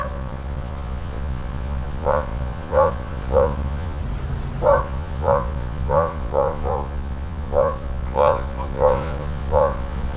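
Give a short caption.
A dog barking repeatedly: about fourteen short barks, a brief pause after the first two.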